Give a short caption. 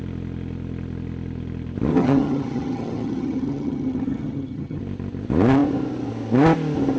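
Polaris RZR Pro R's 2.0-litre four-cylinder engine through an MBRP Performance Series dual-tip exhaust. It idles steadily, takes four quick throttle blips.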